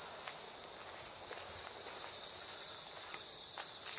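Night insects singing in a steady, unbroken high-pitched chorus, with a few faint taps.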